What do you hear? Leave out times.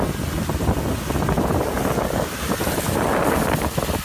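Wind buffeting the microphone from a moving car, a gusty rumble with the car's road noise beneath it.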